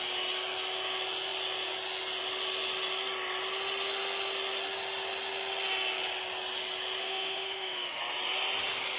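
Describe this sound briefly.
Electric power sander sanding the tenons of timber stair treads, the motor whining steadily with gritty rasping that swells when pressed into the wood.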